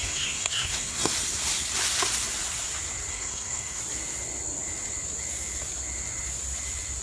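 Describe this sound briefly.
Outdoor ambience: a steady high-pitched insect drone.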